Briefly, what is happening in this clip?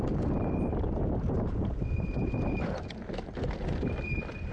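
E-bike riding off road over a rough dirt trail.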